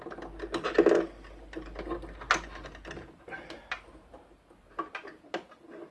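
Fingers handling thread and a plastic bobbin on a sewing machine's bobbin winder: a run of small, irregular clicks and taps with light rustling, busiest about a second in.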